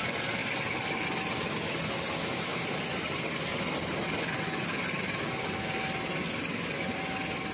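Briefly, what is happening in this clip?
KAI CC201 (GE U18C) diesel-electric locomotive passing close by at low speed, its diesel engine running loudly and steadily.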